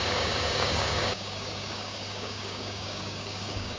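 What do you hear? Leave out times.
A small electric food chopper pureeing cooked mung beans: a couple of knocks.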